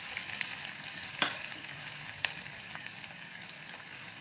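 Chopped onions sizzling in hot oil with cumin and carom seeds in a kadhai, a steady frying hiss. Two sharp ticks stand out, about a second and a half and two and a half seconds in.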